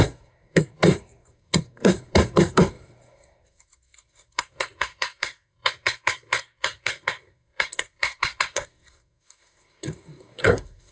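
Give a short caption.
Small hammer striking the thin sterling silver shell of a weighted candlestick, knocking out its white filler.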